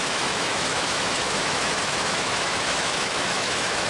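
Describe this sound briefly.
Steady rain sound.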